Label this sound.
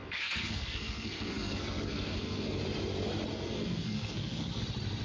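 motorcycle exhaust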